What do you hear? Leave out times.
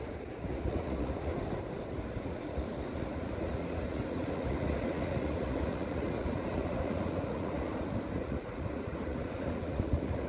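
Surf breaking and washing up a sandy beach, a steady rush of waves, with wind buffeting the microphone.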